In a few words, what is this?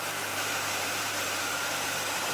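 vacuum cleaner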